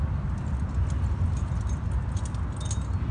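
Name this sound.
climbing gear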